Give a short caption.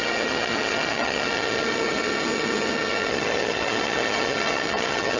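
Wing Wing Z-84 flying wing's electric motor and propeller, heard from an onboard camera: a steady whine over wind rush.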